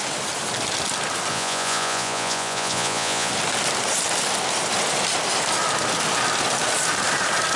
Simpson's Gap, West MacDonnell Ranges, NT, Australia - Wind in the Reeds and Crows in the Sky - Simpson's Gap
A windy morning blowing the reeds by the Simpson's Gap waterhole with Crows flying overhead - DPA 4060 pair, Zoom H4n
White Gums NT, Australia, 3 October 2015